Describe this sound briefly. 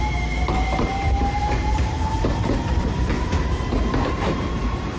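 Hiroden Green Mover Max low-floor tram passing close: its motors give a whine that rises slowly in pitch as it picks up speed. Under the whine are a steady rumble and a series of sharp clacks from the wheels running over the rails.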